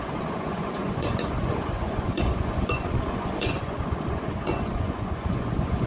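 A metal spoon clinking against a glass serving bowl and ceramic plates: several sharp, ringing clinks at irregular intervals, over a steady low rumble.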